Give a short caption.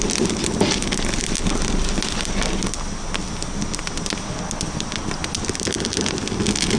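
Wood fire crackling in a fire pit: irregular sharp pops and snaps over a low hiss.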